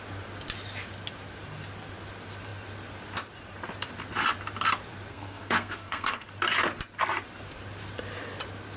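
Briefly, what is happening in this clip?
Scissors snipping cotton wick for the atomizer's coils.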